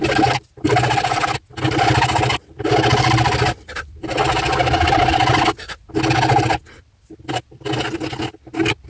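Hand file rasping back and forth on the spider's 4 mm steel-wire legs, shaping the ends into jaws. The strokes each last about a second with short pauses, about six strong ones, then lighter, shorter strokes near the end.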